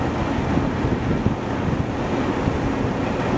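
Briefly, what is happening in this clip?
The Ultra Heavy-Lift Amphibious Connector prototype running steadily as the tracked craft crawls up off the beach, a low engine hum under gusty wind buffeting the microphone.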